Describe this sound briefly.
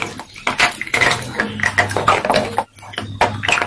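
Close-up crunching and chewing of black slate-pencil sticks.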